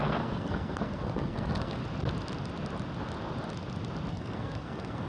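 Steady rushing noise of wind-driven rain and surf, with scattered light ticks of raindrops striking the microphone.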